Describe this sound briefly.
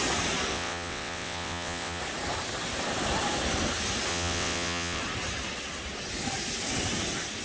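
Ocean surf washing up the beach, swelling and easing, with wind buffeting the microphone.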